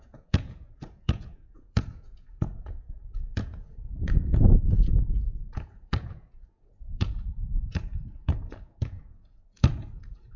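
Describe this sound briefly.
A leather football being kicked against a house wall over and over: many sharp, irregular thuds of foot on ball, ball on wall and ball bouncing on the ground.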